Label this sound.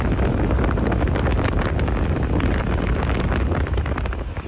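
motorbike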